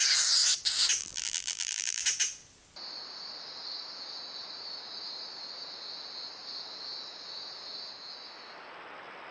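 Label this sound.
jay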